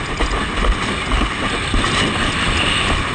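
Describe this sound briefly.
Windsurf board sailing over choppy water: wind buffeting the action camera's microphone, with irregular knocks and slaps of the board and rig on the chop.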